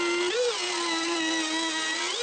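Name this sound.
router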